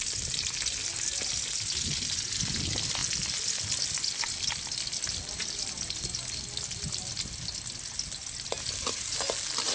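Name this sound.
frying onions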